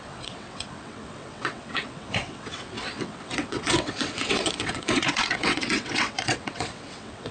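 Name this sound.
screwdriver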